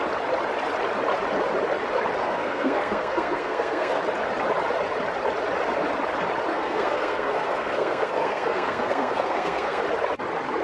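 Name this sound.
stream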